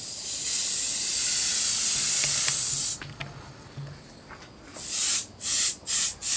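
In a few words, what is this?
airbrush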